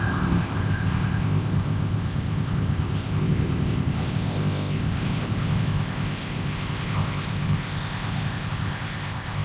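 Steady low outdoor rumble with a faint hiss above it, unbroken throughout.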